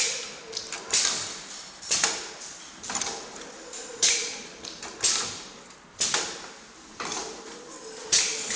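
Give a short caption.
Square paper baking cup forming machine running.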